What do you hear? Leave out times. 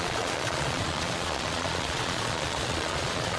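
Heavy rain pouring steadily.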